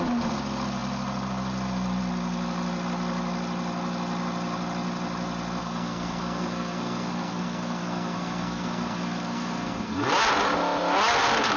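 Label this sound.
car exhaust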